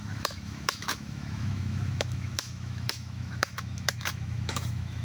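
Machete blade chopping into the husk of a large bamboo shoot: about ten sharp, irregularly spaced chops.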